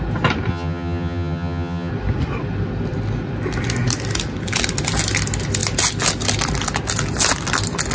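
Foil trading-card pack wrapper crinkling and tearing as it is pulled open by hand. The sound starts about three and a half seconds in, rises to a dense crackle and stops just before the end.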